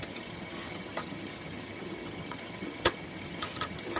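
Small, light metal clicks of tweezers and a small screwdriver working against the parts of a Mamiya-Sekor 100mm leaf shutter while a tiny spring is fitted. A quick cluster of clicks at the start, then scattered single ticks, the loudest about three seconds in.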